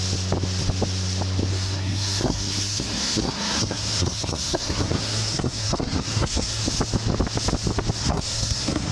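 Small fishing boat's engine running steadily underway, its note shifting slightly about two and a half seconds in, with wind on the microphone and frequent irregular slaps of the hull on small waves.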